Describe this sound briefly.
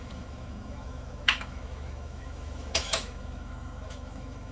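Irregular sharp plastic clicks and clacks, about a dozen, from a DAT cassette being handled and loaded into a Sony PCM-R300 DAT deck and its transport buttons being pressed.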